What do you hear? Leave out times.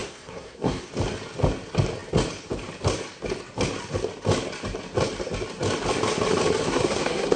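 Homemade cardboard washing machine running, its drum spinning with loose objects knocking and rattling inside.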